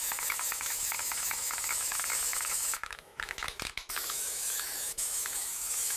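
Aerosol can of Kilz primer spraying in a steady hiss, stopping briefly about two and a half seconds in and again a moment later before spraying on.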